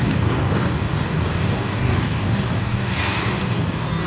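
Motorcycle engine running at low speed, with wind buffeting the microphone.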